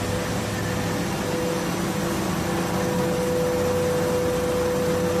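Bar polishing and grinding machine running steadily: a continuous whirring noise with a steady mid-pitched tone and a low hum, getting slightly louder about two and a half seconds in.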